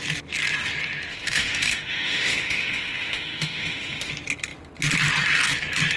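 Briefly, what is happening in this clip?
Small plastic toy cars rolling along a plastic track under a finger, with their wheels rattling and clicking over the track.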